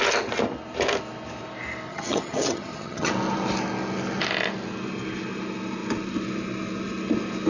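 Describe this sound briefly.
Desktop PC's Cooler Master GX 750 power supply giving off a steady low buzzing hum, with several sharp knocks and clicks as the case is handled.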